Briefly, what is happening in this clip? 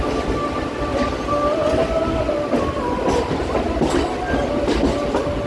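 MMTS suburban electric train running between stations, heard from inside the coach.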